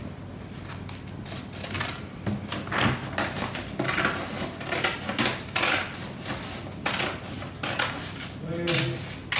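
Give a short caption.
Scissors cutting through a sheet of paper.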